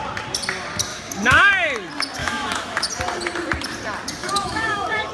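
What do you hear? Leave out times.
Basketball game in a gym: a ball bouncing and sneakers on the court, under scattered spectator voices that echo in the hall.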